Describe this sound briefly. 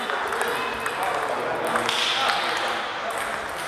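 Table tennis balls clicking off tables and bats in irregular rallies, from the match in front and from several other tables in play, with indistinct voices underneath.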